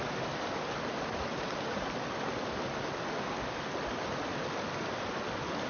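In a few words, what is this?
waterfall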